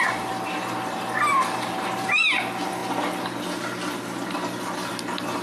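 Ragdoll cat meowing three times, short calls that rise and fall in pitch, the loudest about two and a half seconds in.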